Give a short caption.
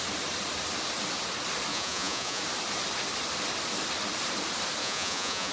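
Steady, even rushing hiss like heavy rain or running water, with no distinct events.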